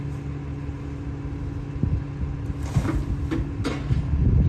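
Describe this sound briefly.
Garbage truck working.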